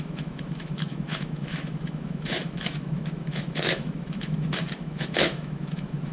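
Layers of a 4x6x8 shapeshifter twisty puzzle (a Meilong 8x8 with 3D-printed extensions sanded smooth) turned quickly in the hands: a run of short plastic clicks and clacks, three of them louder. The sanded extensions give no scratchy sound, so the turning sounds like a regular 8x8 cube.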